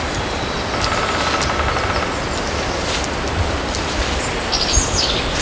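Outdoor ambience: steady low background noise with a few faint bird chirps, most of them near the end, and a single soft thump just after the start.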